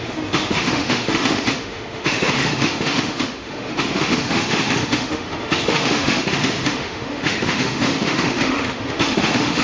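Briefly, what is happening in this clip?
Passenger train's coach wheels clattering loudly over the crossover's rail joints and points.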